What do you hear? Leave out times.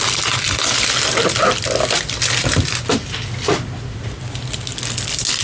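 Trading cards in plastic penny sleeves and rigid plastic top loaders being handled and sorted.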